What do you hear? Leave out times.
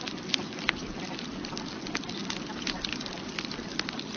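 Steady low rushing noise dotted with sharp, irregular crackles and pops: a crackling background ambience track.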